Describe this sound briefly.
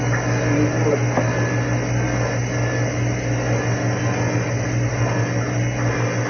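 Steady electrical hum with a fan-like whirr, with a few faint light clicks.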